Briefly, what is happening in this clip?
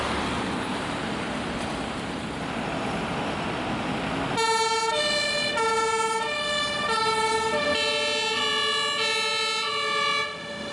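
Diesel engines of Mercedes fire engines running as they pull out of the station.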